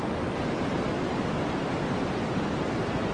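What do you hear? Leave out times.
Steady white noise for sleep: a constant, even hiss that never changes, its weight in the low and middle range rather than the treble, like pink noise.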